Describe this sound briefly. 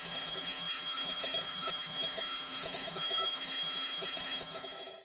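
Wake-up alarm ringing loudly and steadily in a high pitch.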